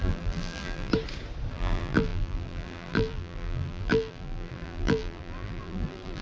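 Hammering on a trellis stake, driving it into the ground: five sharp strikes about a second apart, each with a short ring.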